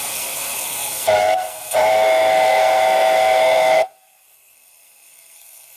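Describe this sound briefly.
Antique brass steam whistle on a fire-tube steam boiler, hissing loudly as steam escapes through it.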